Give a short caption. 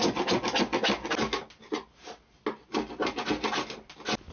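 Hand scraper blade scraping dried residue off a hard white surface in quick, irregular back-and-forth strokes, with a couple of brief pauses.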